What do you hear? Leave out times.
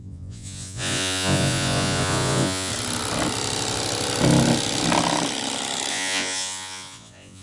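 Electric fillet knife running as it saws through a walleye, cutting the fillet off along the backbone.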